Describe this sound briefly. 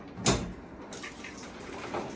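Pipe fittings under a drained combi boiler being undone with a spanner: small metallic clicks and scrapes.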